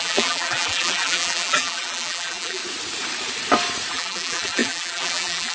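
Onion, tomato and spices sizzling in oil in a stainless steel kadai while a steel ladle stirs them, with a few sharp clinks of the ladle against the pan.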